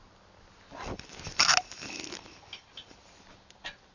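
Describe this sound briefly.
Hand assembly of a steel rake-lift hitch: scattered metal clicks and clinks as a pin is fitted.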